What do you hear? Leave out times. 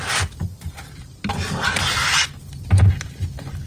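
Cooking a quesadilla: on and off scraping and rubbing of a spatula and chopsticks against a frying pan and the tortilla, with a few sharp utensil clicks.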